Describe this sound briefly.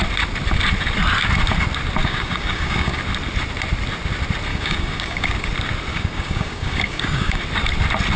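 Mountain bike rolling over a dirt singletrack: a low rumble of tyres on the trail with irregular clicks and knocks as the bike rattles over roots and bumps.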